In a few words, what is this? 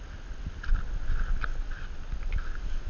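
wind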